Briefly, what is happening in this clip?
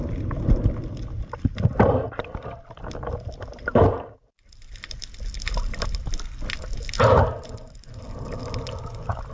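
Muffled underwater water noise picked up through a camera housing while swimming: a continuous low rush and gurgle of water with scattered knocks.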